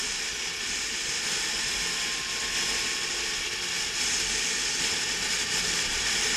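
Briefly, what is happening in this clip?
Sodikart rental kart's engine running steadily at racing speed, with a constant mechanical rattle, heard through a camera mounted on the kart.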